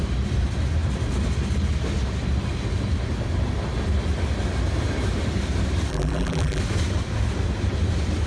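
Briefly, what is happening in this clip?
Freight train cars rolling past at close range: the steel wheels on the rails make a steady, loud rumble.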